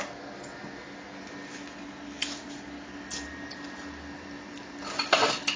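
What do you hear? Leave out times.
A Vigorelli electric sewing machine with an all-iron mechanism sewing a zigzag stitch.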